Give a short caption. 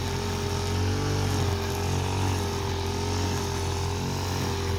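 Backpack petrol brush cutter running steadily at high speed, its trimmer line cutting grass, the engine's pitch wavering slightly.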